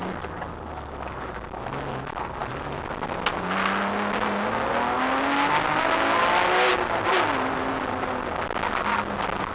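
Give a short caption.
BMW E36 race car's engine heard from inside the cabin on track, pulling up through the revs in repeated rising runs broken by sudden drops at gear changes, with quieter stretches where it eases off.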